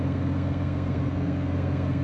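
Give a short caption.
Crawler dozer's diesel engine running steadily under load from inside the cab as it pulls a tile plow laying drainage pipe.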